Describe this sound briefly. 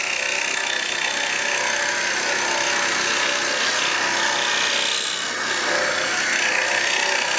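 Scroll saw running, its fine reciprocating blade cutting steadily through a thick wooden block with a continuous rasping cut over the machine's hum.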